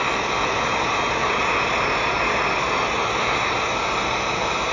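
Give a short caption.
Electric heat gun blowing hot air over vinyl wrap on a car grille bar.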